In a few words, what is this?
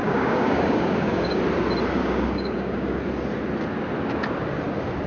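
traffic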